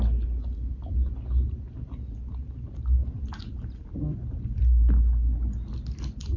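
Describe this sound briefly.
Close-up chewing and mouth sounds of people eating by hand: soft wet smacks and small clicks.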